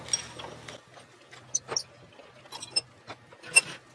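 Wrench working a nut along the threads of a bolt clamped in a steel bench vise to chase the threads, giving scattered metallic clicks and short clinks. The sharpest clink comes about three and a half seconds in.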